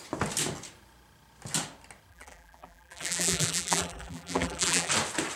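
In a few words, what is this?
dog claws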